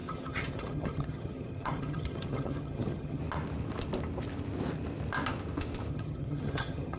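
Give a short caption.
Torque wrench working the nut on a new front lower ball joint.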